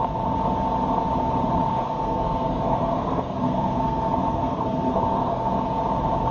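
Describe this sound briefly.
Jet airliner cabin noise on the ground after landing: a steady rush with the engines' steady, even whine on top.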